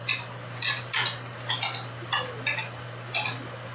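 Glossy Panini Prizm trading cards clicking softly as a stack is flipped through one card at a time in the hand: faint, irregular clicks, two or three a second.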